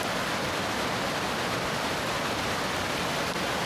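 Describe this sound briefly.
Fast river current running over a cobble riffle: a steady, unbroken rush of water.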